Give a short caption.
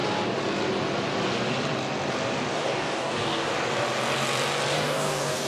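Several dirt track race cars' engines running around the oval, the sound swelling each time cars pass close by on the front stretch.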